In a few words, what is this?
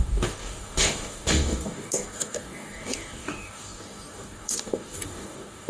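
handling noise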